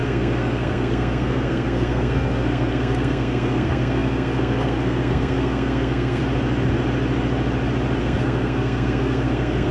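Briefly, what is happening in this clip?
Laser engraver running as it burns a design into a wooden board: a steady machine hum and whir, with faint irregular low ticks.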